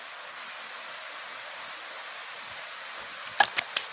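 Steady rush of river water from a low waterfall, with a quick run of sharp clicks about three and a half seconds in.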